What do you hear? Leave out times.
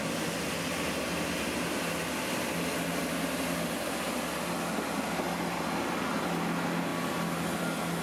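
Class 166 diesel multiple unit's underfloor Perkins diesel engines running under power as the train pulls out, a steady drone with a strong low hum.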